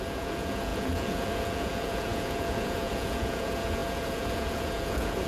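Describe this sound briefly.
Ramen cooking machine's hot plate running: a steady whirring hum with a faint high whine.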